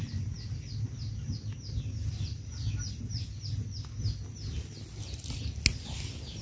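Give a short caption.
A rooster crowing.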